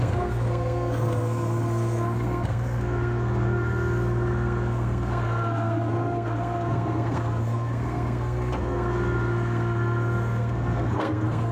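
New Holland LS140 skid steer loader's diesel engine running steadily as the machine drives back and forth working dirt with its bucket. A brief knock comes near the end.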